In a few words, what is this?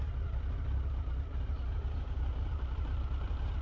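motorcycle engine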